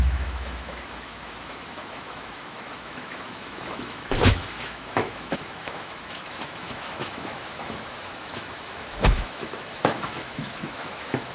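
Steady rain falling, with scattered sharp knocks and drips through it and a heavy low thud at the start. The rain noise drops off suddenly near the end.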